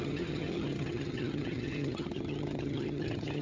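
KTM dirt bike engines idling, a steady low engine sound.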